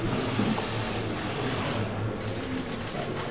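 Many hands thumping on wooden desks in a legislative chamber, a fast, even clatter that sets in suddenly about half a second in and holds steady: the customary desk-thumping welcome in an Indian assembly.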